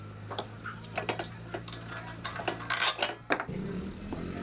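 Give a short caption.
Metal clinks and knocks from a Bolt It On steel tie-down bar as its hand knobs are unscrewed and the bar is worked loose and lifted out of its floor mounts.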